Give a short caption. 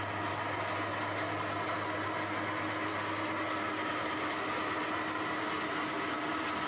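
Weiler 878AG heavy-duty grinder running under its electric motor drive.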